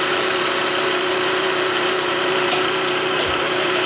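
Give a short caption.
Vertical milling machine running.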